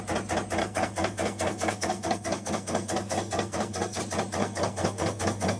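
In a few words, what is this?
stamping press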